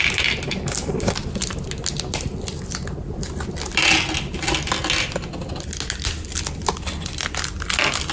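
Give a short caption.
Small clear plastic bags of kit parts being torn open and crinkled by hand, with scattered light clicks of small plastic parts and screws set down on a table.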